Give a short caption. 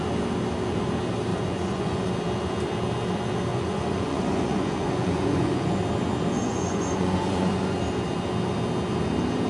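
Steady low mechanical drone with one constant hum tone, unchanging in level.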